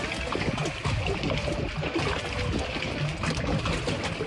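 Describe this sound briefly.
Small waves lapping against a floating dock and the hull of a moored boat: a steady wash of water with many small splashes and knocks, over a low rumble.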